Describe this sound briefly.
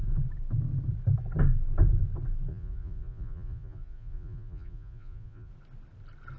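Water slapping and sloshing against the hull of a Jackson Cruise FD pedal fishing kayak.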